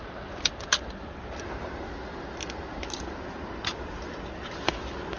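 A hiker's footsteps on rough ground: scattered sharp clicks and snaps of twigs and stones underfoot, the loudest pair about half a second in, over a steady rushing background noise.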